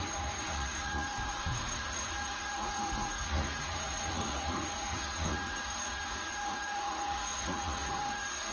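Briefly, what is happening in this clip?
Cordless drill spinning a sanding pad with 3000-grit paper against a plastic (Lexan) headlight lens, running at a steady speed with a constant motor whine.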